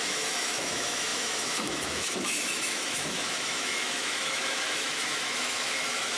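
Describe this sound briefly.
Mechanical stamping press running a progressive die: a steady machine noise with a few sharp knocks of the die at uneven intervals.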